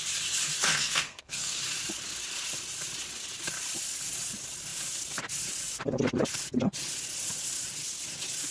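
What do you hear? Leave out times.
Hand sanding the steel body of a circular saw blade with 280-grit wet-or-dry sandpaper to take off leftover surface rust.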